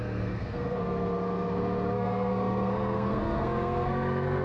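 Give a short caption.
Yamaha MT-10's crossplane inline-four engine running under way, its pitch climbing and falling as the throttle is rolled on and off. There are a few sudden steps and dips in engine speed.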